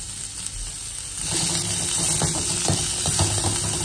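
Chopped small onions sizzling in hot oil in a pan while being stirred, the spoon giving short scraping clicks. The sizzle gets louder about one and a half seconds in.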